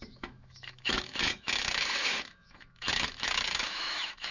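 Milwaukee Fuel brushless cordless impact wrench hammering on the 13/16 nut of a truck's rear shock lower bolt, breaking it loose. It comes in several bursts starting about a second in, and the motor whine falls away near the end.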